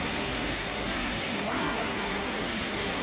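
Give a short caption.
LarMET ZRG-series board trimmer and its chain conveyors running loud and steady, with trim saws cutting boards.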